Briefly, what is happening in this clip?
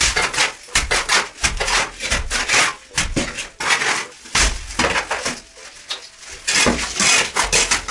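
Mason's trowel scraping cement mortar out of a pan and flinging it onto a brick wall to plaster it: a run of quick scrapes and wet slaps, one after another.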